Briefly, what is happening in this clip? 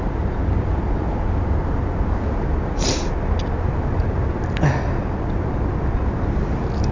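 Wind buffeting the microphone: a steady low rumble.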